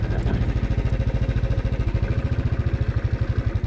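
Royal Enfield Thunderbird 350's air-cooled single-cylinder engine running at a steady, even beat under light throttle as the motorcycle rolls along a dirt trail.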